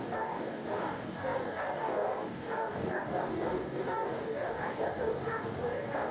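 Many dogs barking without a pause in a shelter kennel block, their barks overlapping one another.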